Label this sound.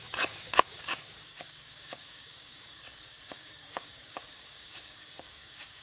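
knife chopping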